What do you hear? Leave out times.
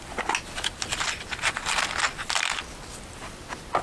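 Small-parts handling: a plastic copper-washer assortment case being opened, with irregular light clicks and rattles.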